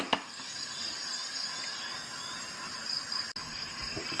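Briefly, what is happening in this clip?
Scattered sharp metal clicks and taps as a tool adapter and bit socket are handled on a Leatherman Surge multi-tool, over a steady high-pitched pulsing whine.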